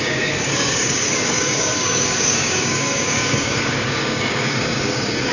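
Steady, loud drone of workshop machinery running, with a thin high whine for about three seconds in the first half.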